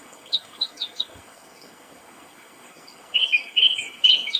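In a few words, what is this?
songbird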